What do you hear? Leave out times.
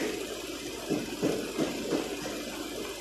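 Range Rover SVR's engine running with the air conditioning on, a steady mechanical noise, while refrigerant is being charged into the AC system.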